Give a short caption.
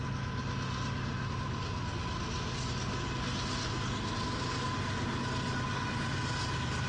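Freight train approaching behind GE AC4400CW and AC45CCTE diesel locomotives.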